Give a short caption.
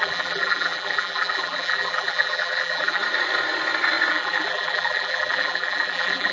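A small motor running with a steady mechanical hum.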